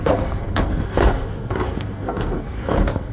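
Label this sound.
footsteps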